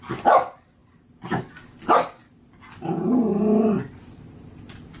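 Small dog barking at a sound-activated dancing toy: three short barks in the first two seconds or so, then a longer drawn-out sound of about a second.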